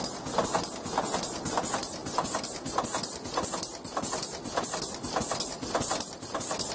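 Vega Altair folder-gluer running, with cardboard box blanks feeding through it: a steady, rhythmic mechanical clatter with a hiss on each beat, several beats a second.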